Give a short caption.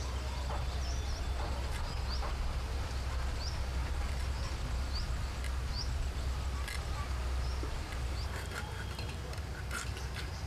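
Birds chirping.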